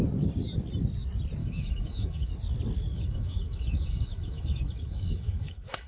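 A golf iron strikes a ball off the tee: one sharp crack about five and a half seconds in. Behind it, wind rumbles on the microphone and birds sing with continuous quick chirps.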